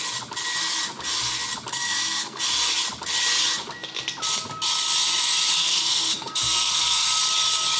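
Panasonic KX-P2123 24-pin dot-matrix printer printing, its print head buzzing across the page line by line with the cover off. In the first half the passes are short, with brief pauses between lines. From about halfway the passes run longer, with a steady whine. The head gap is set back from the paper, so the print comes out faint.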